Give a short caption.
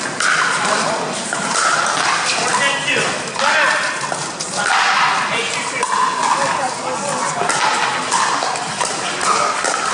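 Pickleball paddles popping against plastic balls, many sharp irregular hits from the surrounding play, over a steady background of crowd and player chatter that is not made out.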